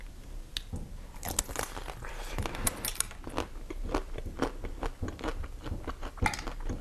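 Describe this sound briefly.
Close-up eating sounds: wet biting, sucking and chewing of jelly balls on sticks.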